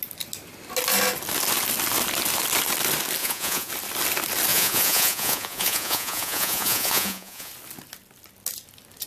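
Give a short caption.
Plastic mailing bag and bubble-wrap packaging crinkling and tearing as a parcel is opened by hand, in irregular rustling stretches broken by two brief pauses.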